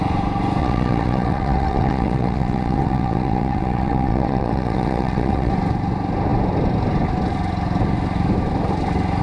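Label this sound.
motorcycle engine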